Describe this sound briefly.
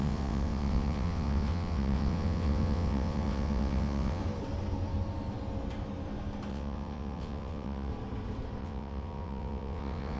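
Solaris Urbino III 12 city bus heard from inside while it drives, its engine running steadily.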